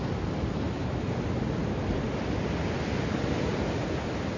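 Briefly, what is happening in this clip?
Sea waves washing onto a beach.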